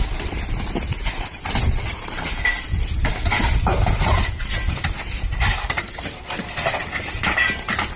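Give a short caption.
Metal hand tools, a pickaxe and shovel, scraping and knocking on loose stone rubble in irregular strokes, with a few louder clattering strikes.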